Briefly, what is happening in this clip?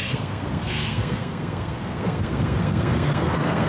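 City street traffic: a steady wash of engines and tyres.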